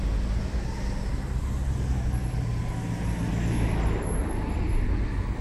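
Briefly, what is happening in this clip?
Steady engine hum and road noise of a car driving slowly along a town street, heard from within the moving car.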